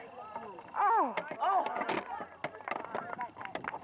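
Several voices shouting out on a lacrosse field during play, loudest about a second in. Through the second half there is a quick scatter of short sharp clacks.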